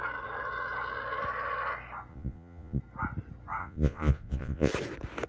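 Hungry pig squealing steadily behind a closed door, the squeal breaking off about one and a half seconds in. Then come a few short grunts and a string of sharp knocks and bumps, one louder scuffling burst among them.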